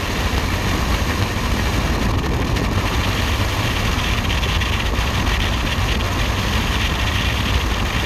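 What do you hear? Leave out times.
Loud, steady rush of freefall wind on a body- or helmet-mounted camera's microphone.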